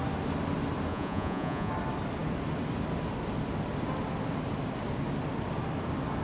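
Scania truck heard from inside the cab while driving at road speed: the diesel engine and tyre and road noise make a steady drone.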